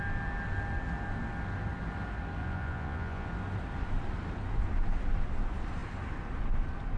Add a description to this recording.
The public wind harps designed by Mark Garry with the traffic of the N4 passing between Sligo and Dublin.